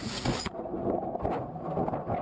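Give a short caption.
Race car crashing, heard from inside the cockpit: a dense jumble of hard impacts, crunching and scraping as the car tumbles and debris strikes the body.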